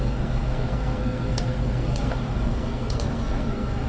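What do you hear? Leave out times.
Computer mouse clicking.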